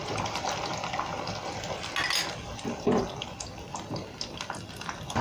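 Cornflour slurry being spooned a little at a time into a pan of simmering Manchurian gravy: soft liquid splashing and bubbling, with a few sharp clinks about one and a half and two and a half seconds in.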